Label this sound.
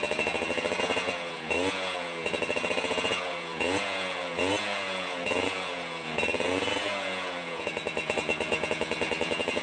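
motorcycle exhaust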